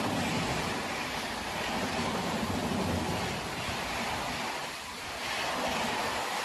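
Indian Railways express train's coaches passing at high speed: a continuous rushing rumble of wheels on rail and displaced air, swelling louder about every three seconds as the carriages go by.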